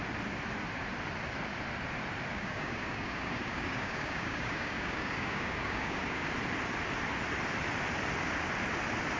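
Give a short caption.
Mountain stream rushing and splashing over boulders in small cascades.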